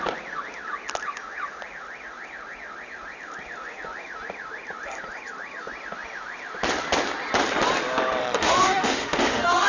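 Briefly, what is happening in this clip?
A fireworks display.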